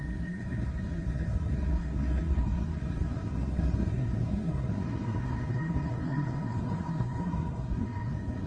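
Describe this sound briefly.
Helicopter engine and rotor heard from inside the cabin: a loud, steady low drone with a faint, steady high whine over it.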